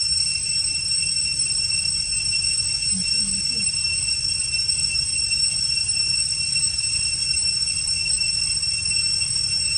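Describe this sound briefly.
Steady, high-pitched insect drone in several held pitches, over a constant low rumble.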